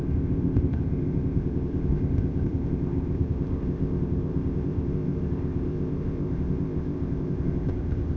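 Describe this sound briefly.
Boeing 737-800 cabin noise, heard from a window seat over the wing: the CFM56 jet engines and rushing airflow make a steady, loud low rumble while the airliner is airborne on its approach pattern before landing.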